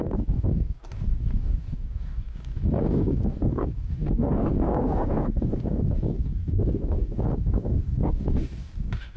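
Footsteps on a paved lane under a heavy, irregular low rumble of wind and handling noise on a handheld camera's microphone.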